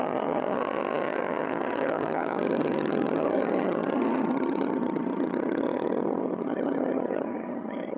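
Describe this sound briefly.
Radio-controlled scale Fokker model's engine running in flight.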